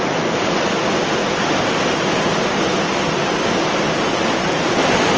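Steady rush of a whitewater mountain river in a gorge, an even, unbroken hiss of water that grows slightly louder and brighter about four and a half seconds in.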